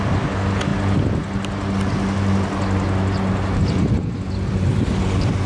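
Steady low hum of an engine running, with wind on the microphone and a brief break about four seconds in.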